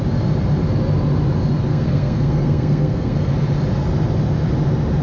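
Steady rush of air with a low hum inside a sailplane's cockpit in flight, as the glider recovers from a practice stall.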